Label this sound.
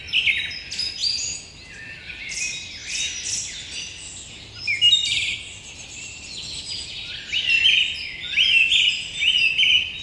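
birds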